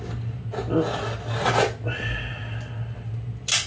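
Folding knife scraping and slicing at a paper Priority Mail envelope, with rasping strokes about a second in and a short, loud rasp near the end as the blade cuts through. A steady low hum runs underneath.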